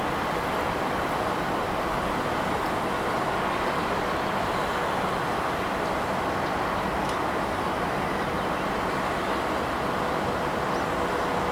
Ukraine / Vinnytsia / project Alley 12,7 / sound #10 / Roshen plant
Вінницька область, Україна, 27 June